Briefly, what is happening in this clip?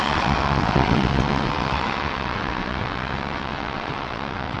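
Road traffic on a multi-lane road passing close by.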